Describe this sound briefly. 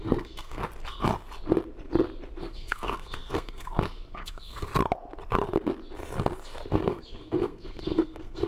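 Frozen coloured ice cubes being bitten and chewed.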